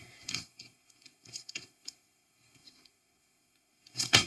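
Hands working wooden parts on a wooden board: flame-charred wooden numbers pressed into place and a wooden folding ruler laid against them. Soft scrapes and taps, then one louder sharp knock about four seconds in.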